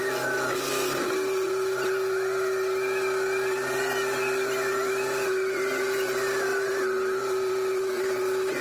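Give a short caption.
Skytrak telehandler engine running steadily as the machine lifts and carries a load, a constant drone with a higher whine wavering up and down above it.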